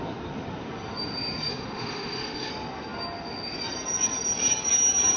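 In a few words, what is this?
train wheels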